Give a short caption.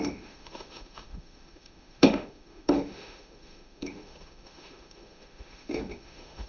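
Pieces of dried fig being dropped and pressed by hand into small glass jars: irregular light knocks and clinks of fruit and jars against glass and the countertop.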